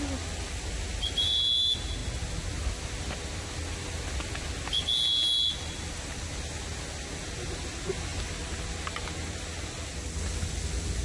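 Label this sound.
whistle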